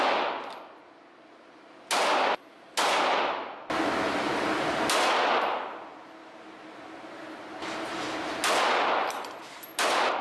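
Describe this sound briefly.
Glock 19 9mm pistol fired about a dozen times at an irregular pace, single shots with an occasional quick pair, each shot echoing off the walls of an indoor range.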